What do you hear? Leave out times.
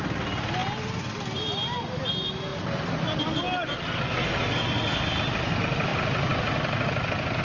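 Busy town-street traffic: motorcycle, scooter and autorickshaw engines running past, with people talking in the street.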